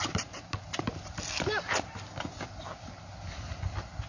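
Basketball bouncing on a hard outdoor court, a string of irregular sharp thuds.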